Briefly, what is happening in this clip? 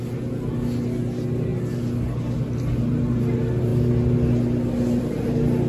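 A person humming a tune to themselves.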